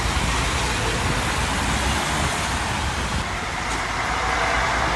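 Motorway traffic noise: a steady low rumble of vehicles, changing abruptly a little past three seconds in.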